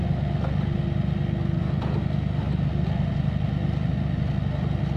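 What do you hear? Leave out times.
Komatsu PC45 mini excavator's diesel engine running steadily under working load, with a low whine that comes and goes and scattered clanks.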